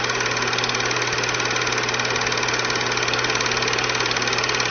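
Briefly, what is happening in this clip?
8mm film projector running steadily: the motor whirs while the film clatters and clicks quickly and evenly through the mechanism.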